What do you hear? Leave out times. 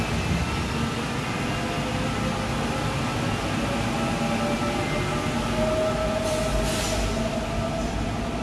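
Seoul Subway Line 4 electric train running through the station without stopping, with a steady rumble of wheels on rail.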